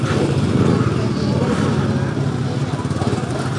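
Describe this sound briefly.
Small motorcycle engine running steadily at low revs.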